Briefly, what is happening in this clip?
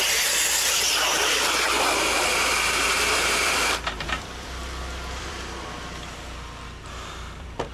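An 8 gpm pressure washer's wand spraying a hissing jet of water into a roof gutter.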